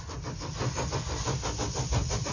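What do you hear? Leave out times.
Steam locomotive chuffing at a quick, even beat, fading in from silence and growing steadily louder.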